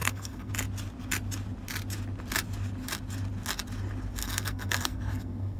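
Paper pages of a tear-off daily calendar being ripped and handled: faint, irregular crackling tears and rustles, with a denser run of rips near the end.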